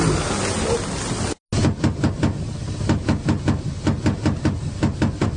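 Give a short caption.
Cockpit sound of an attack helicopter.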